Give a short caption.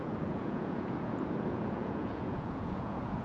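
Steady rushing ambient noise with no distinct events.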